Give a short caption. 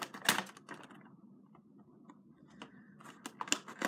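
Small cardboard toy box and its plastic packaging being opened and handled.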